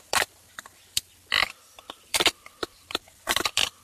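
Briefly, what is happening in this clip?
Tip of a folding knife being worked into the side of a small firework shell to bore a fuse hole: faint, irregular scratching and crackling clicks.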